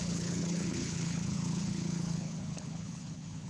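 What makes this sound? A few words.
vehicle engine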